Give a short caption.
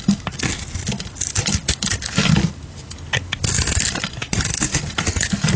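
A knife blade shaving and carving a bar of dry soap: a crisp scraping with each stroke, in repeated irregular strokes with short pauses.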